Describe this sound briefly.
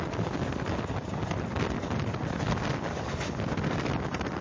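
Steady rush of wind buffeting the microphone over the running noise of a moving train, heard from its open doorway.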